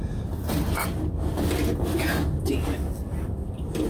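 Scattered scuffs, rubs and knocks of a person shifting about on the ground under a motorhome, over a low steady hum.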